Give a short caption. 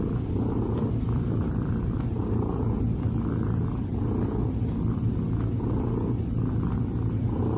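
A domestic cat, an orange tabby, purring steadily.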